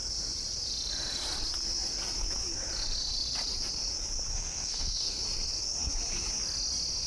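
Insects chirring in a steady high-pitched drone that swells and eases in a slow pulse. Low bumps and rustles come and go from about one and a half to six and a half seconds in.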